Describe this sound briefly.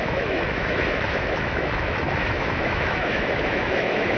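Whitewater rushing through an artificial river course, a steady loud hiss, with wind buffeting the microphone.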